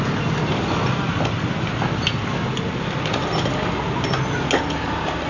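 Light metallic clinks and clicks as the parts of a partly dismantled Yamaha Fino scooter engine are handled and the top end is lifted off by hand, over a steady low background hum.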